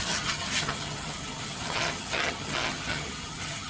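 Hose stream of water spraying onto a burning RV wreck over the steady low running of the fire engine's pump, with three short, louder rushes of noise about two to three seconds in.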